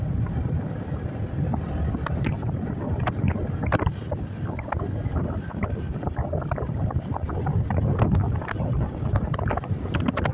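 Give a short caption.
Wind buffeting the microphone of a moving Yamaha motorcycle, over the steady noise of the ride and its engine.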